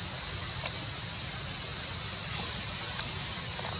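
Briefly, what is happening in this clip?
Steady, high-pitched insect chorus droning without a break, over a faint low rumble.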